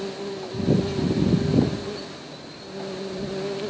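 A fly buzzing close by, its steady hum coming and going. About a second in, a louder burst of noise lasts about a second.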